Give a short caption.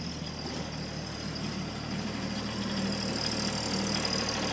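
Compact tractor engine running as the tractor is driven up and into the garage, growing louder as it comes near.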